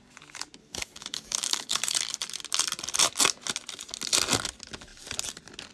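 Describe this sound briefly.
Foil wrapper of a Panini Contenders football card pack being torn open and crinkled by hand.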